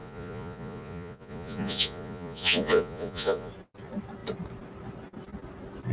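Marudai tama bobbins knocking and clicking together as threads are moved across the mirror: a cluster of light clicks about two to three and a half seconds in, and a few fainter ones later, over a faint steady hum.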